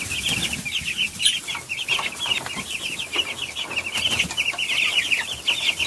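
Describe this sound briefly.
A flock of two-week-old Cornish Cross broiler chicks peeping continuously, many high, short chirps overlapping.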